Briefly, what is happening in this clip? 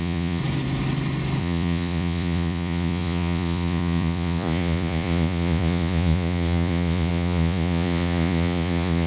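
Steady engine and rotor drone inside a small helicopter's cabin in flight, a constant low hum under a rushing noise.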